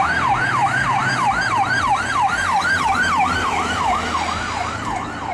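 Ambulance siren in yelp mode: a quick rising sweep repeated about three times a second, over a low vehicle rumble. It cuts off suddenly near the end.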